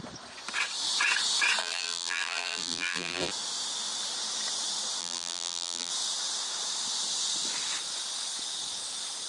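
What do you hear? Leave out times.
Cicadas calling in a steady, high, hissing chorus.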